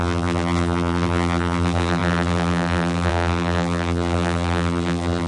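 Cold-store refrigeration running: the steady rushing noise of ceiling evaporator fans, with a low hum underneath.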